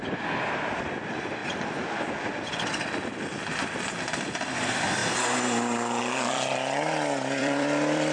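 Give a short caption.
Ford Escort RS Cosworth rally car driven hard through a bend on a tarmac stage.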